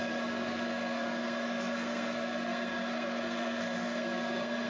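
Wood lathe running steadily at a raised speed, its motor giving a constant whine, while a cloth buffs EEE-Ultrashave finishing paste onto the spinning wooden turkey-call pot.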